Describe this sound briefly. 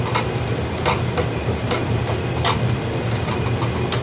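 A red plastic wire nut being twisted by hand onto four 14-gauge wires, giving irregular clicks and scrapes as it bites and tightens.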